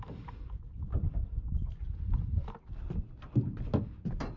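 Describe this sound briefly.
Irregular knocks and clatter aboard a small fishing boat, over a steady low rumble.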